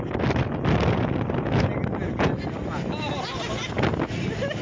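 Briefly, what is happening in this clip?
Steady wind buffeting the phone microphone with the rumble of a moving truck and its tyres on the road, heard from the open cargo bed. Voices talk over it, more clearly later on.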